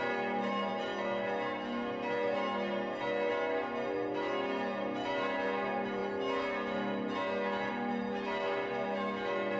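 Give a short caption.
Several large bronze church bells, the 1960 Pfundner bells of St. Stephen's Cathedral's south tower, swinging and ringing together in full peal, heard at close range inside the bell chamber. The strikes overlap into a continuous clangour of many pitches.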